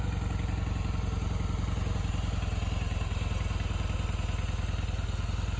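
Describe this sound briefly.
2009 Harley-Davidson Heritage Softail's air-cooled V-twin engine running steadily at idle through its chrome exhaust.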